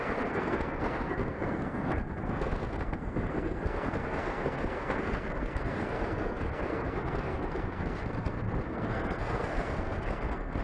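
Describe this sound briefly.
Loud, steady wind noise buffeting the microphone of a handlebar-mounted camera on a racing bicycle at speed.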